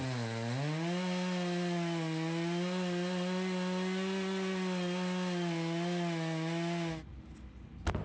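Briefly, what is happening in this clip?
Two-stroke Echo chainsaw on a long bar cutting into a large upright log. The engine revs up, dips and recovers several times as the chain bites and bogs under load.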